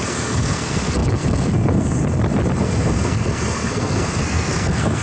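Steady wind rush over the microphone together with the low running noise of a motorbike being ridden along a road.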